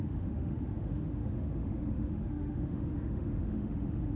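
Steady low rumble of engine and airflow noise inside the passenger cabin of an Airbus A319 with CFM56 engines, during the approach and landing phase.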